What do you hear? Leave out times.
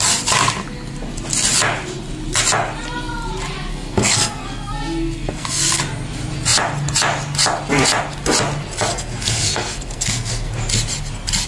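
Cleaver chopping on a wooden cutting board.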